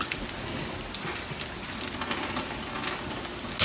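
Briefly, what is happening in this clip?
Water dripping off a freshly washed metal mesh range-hood filter into a stainless steel sink.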